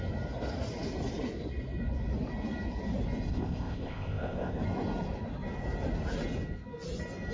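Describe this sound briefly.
Canadian Pacific freight cars rolling steadily past: steel wheels rumbling and clicking over the rail joints.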